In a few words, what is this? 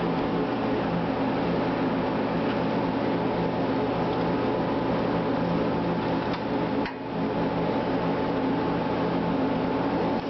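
machinery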